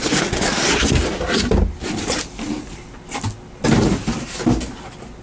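A box of 2017 Immaculate Football trading cards being handled and opened by hand: a few scattered knocks and rustles, the loudest about three and a half seconds in.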